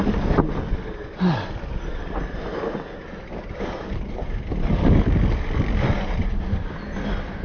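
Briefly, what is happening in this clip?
Electric mountain bike being ridden along a dirt trail: wind rushing over the microphone and tyres rolling, with scattered knocks and rattles from the bike.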